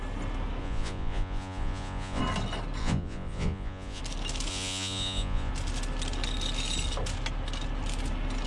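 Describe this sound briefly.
Heavy steel tow chains clinking and rattling as they are dragged and hung up in a tow truck's chain compartment, over a truck engine idling steadily.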